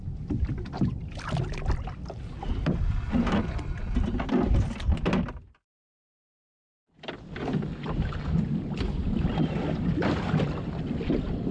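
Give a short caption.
Sea water slapping against the hull of a small open skiff, with wind on the microphone and occasional sharp knocks of fishing gear against the boat.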